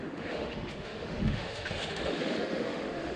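Shallow seawater sloshing and lapping around rocks, with wind on the microphone and a brief low bump about halfway through.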